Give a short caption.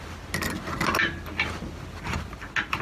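Scattered light metal clicks and taps of the variable-speed control handle and its hub being handled and seated on a Powermatic 90 wood lathe's headstock.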